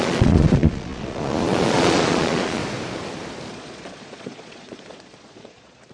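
Limestone quarry production blast: several blast holes detonate in quick succession about half a second in, followed by a long rushing rumble of thrown rock and dust that swells and then dies away. Scattered small ticks of rock fragments landing are heard as it fades.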